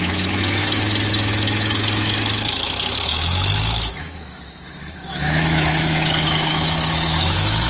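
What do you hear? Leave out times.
Logging truck engine revving as it pushes through a river.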